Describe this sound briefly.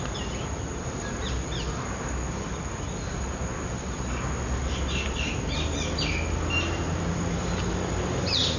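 Outdoor ambience of birds chirping over a steady high-pitched drone.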